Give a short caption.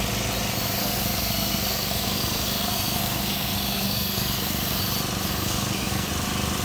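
Small single-cylinder four-stroke engine of a Yamakoyo BG435 brush cutter running steadily at idle.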